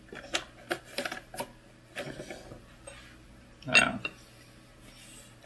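Light clicks and knocks of a quarter-inch aluminium 3D-printer bed plate being handled on a wooden workbench, with one louder clunk about three and a half seconds in as the plate is set down on its black mounting plate.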